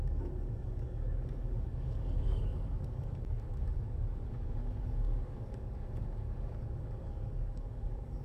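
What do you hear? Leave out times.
Land Rover Freelander 2 driving along a lane: a steady low engine and road rumble, with a few light knocks here and there.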